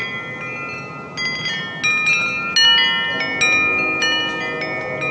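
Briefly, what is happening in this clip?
Large wind chime with long metal tubes.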